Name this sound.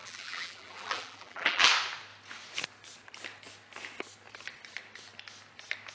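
heat gun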